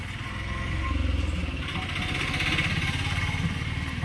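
A motor vehicle's engine running close by, growing louder over the first second and then holding steady.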